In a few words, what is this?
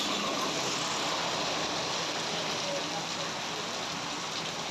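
rain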